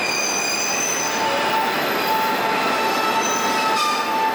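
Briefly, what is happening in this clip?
JR East 701-series electric train (1000 and 1500 sub-series coupled) pulling into the platform, its wheels and running gear rumbling as the cars pass.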